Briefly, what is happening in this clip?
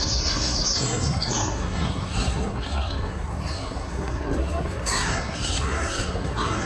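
Songbirds singing: bursts of rapid, high trills come back several times, with scattered chirps in between, over a low, steady background rumble.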